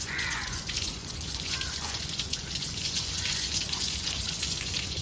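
Water from a garden hose running over a Shih Tzu's wet coat during a bath, splashing and dripping off the wooden table onto the ground.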